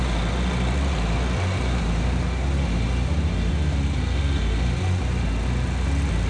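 Wright Stander stand-on commercial mower's engine running steadily as the mower creeps forward.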